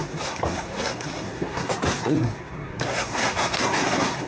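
Hands working a telescope mount loose from a cut-foam case insert: foam rubbing and scraping, with scattered light knocks and a louder knock about two seconds in.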